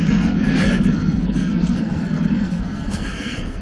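Low, steady rumble of a road vehicle, fading gradually as it moves away.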